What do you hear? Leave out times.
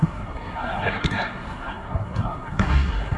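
Players shouting and calling to each other during a small-sided football game, with repeated sharp thuds of the ball being kicked, a few of them loud.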